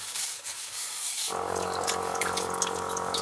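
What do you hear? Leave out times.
Dishes washed by hand at a small sink: a sponge scrubbing a metal plate with irregular scrapes and clatters.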